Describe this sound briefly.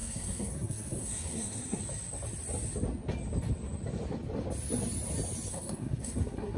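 Passenger train running on the rails with a steady low rumble and wheels clacking over rail joints.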